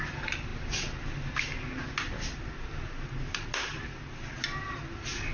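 Plastic stick-lids of an ice lolly mould being pressed and snapped shut onto the filled moulds: a handful of sharp plastic clicks, the loudest a little under four seconds in, with softer rubbing between.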